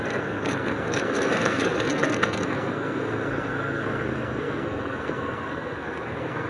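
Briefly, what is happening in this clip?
Motorcycle engine running steadily at low cruising speed, with wind and road noise heard from on the bike.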